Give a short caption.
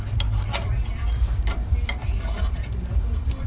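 Metal hand tools clinking and scraping against a car's rear brake caliper in irregular clicks, over a steady low rumble.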